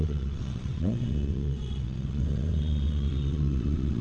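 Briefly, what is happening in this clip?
Inline-four sportbike engines, a Honda CBR650R and a Suzuki Hayabusa, idling in slow traffic and blipped several times, each rev rising and dropping quickly back to idle.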